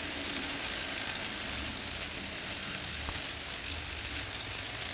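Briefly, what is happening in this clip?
Model train diesel locomotives pulling a short train along the track.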